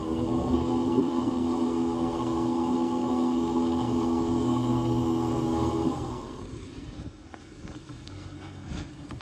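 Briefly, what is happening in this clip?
Electric winch hauling in the spinnaker halyard.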